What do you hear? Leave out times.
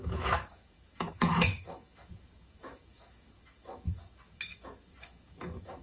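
Flat hand file stroking across the metal edge of a pocket-watch case near its hinge. The strokes come in short runs separated by pauses.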